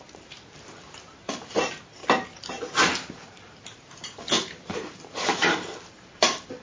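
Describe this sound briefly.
Hand mixing rice and curry on a steel plate: scattered short clicks and scrapes of fingers and food against the metal.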